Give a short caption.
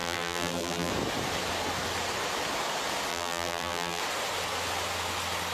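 Steady rush of surf washing on a beach.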